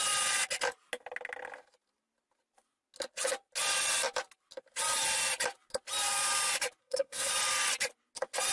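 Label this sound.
cordless drill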